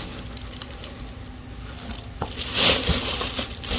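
A short crinkling rustle, as of something being handled, starting about three seconds in, with a single click just before it.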